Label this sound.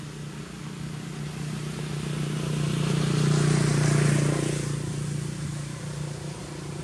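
motor vehicle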